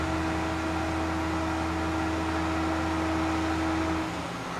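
Electric drive of a torsion test rig humming steadily as it twists a twin-spring shaft coupling. The hum drops away about four seconds in and comes back briefly near the end.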